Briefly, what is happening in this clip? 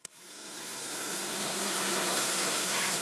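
Upholstery-cleaning extraction machine running with a steady whine and suction noise.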